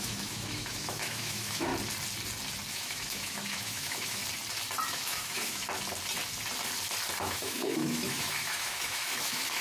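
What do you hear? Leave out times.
Food sizzling as it is stir-fried in a wok, with a metal spatula scraping and clicking against the pan.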